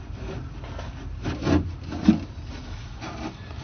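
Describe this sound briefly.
Several light knocks and rubbing sounds at irregular intervals over a low steady hum.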